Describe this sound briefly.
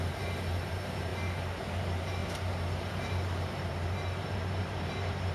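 Amtrak California F59PHI diesel locomotive running with a steady low hum, under a constant wash of train noise.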